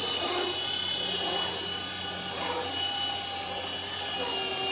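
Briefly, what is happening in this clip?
Electric roof-seaming machine running steadily as it travels along and crimps the standing seam of steel self-supporting roof panels: a continuous motor sound with a steady high-pitched tone and a low hum underneath.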